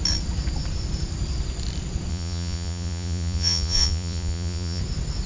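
Insects chirring steadily in high thin tones over a low steady rumble, with a few short high chirps about a third of half a second in and twice around three and a half seconds in.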